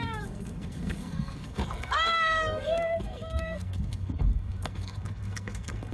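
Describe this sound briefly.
Children's high-pitched wordless calls.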